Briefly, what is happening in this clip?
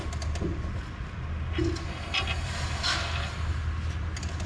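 Creaks and short clicks as the crankshaft of a Ford 300 inline six is turned slowly by hand to sweep a dial indicator around the bellhousing bore, over a steady low hum.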